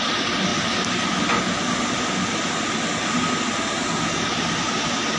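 Steady whir and hum of a cooling fan, as from the refrigerated cake display case or the room's air conditioning, running evenly.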